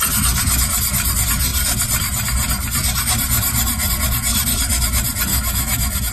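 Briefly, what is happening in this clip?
A few small clicks.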